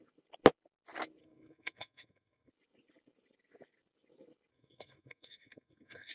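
Moulding sand being pressed and packed by hand into a wooden casting flask: scattered soft, gritty crunches and scrapes, with one sharp knock less than a second in that is the loudest sound.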